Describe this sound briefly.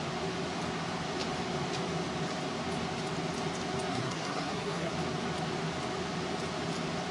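Steady drone of a building's refrigeration cooling plant: a constant machine hum with several fixed tones that does not let up. A few faint clicks sound over it, a crow's beak pecking at food on the ledge.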